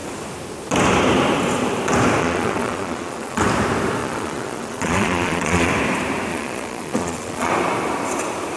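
Basketball bouncing hard on a gym floor, about six single bounces at uneven intervals of a second or so, each one echoing and fading out in a large empty sports hall.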